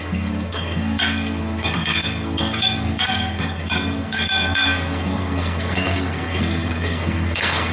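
A metal spoon clinks and scrapes against a plate and the rim of a stainless steel pot in a quick string of ringing knocks as chopped vegetables are pushed into boiling rice porridge. Then comes stirring, with one more sharp clink about seven and a half seconds in, over a steady low hum.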